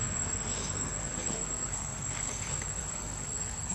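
Insects calling in a steady, high-pitched drone, with a few faint soft rustles.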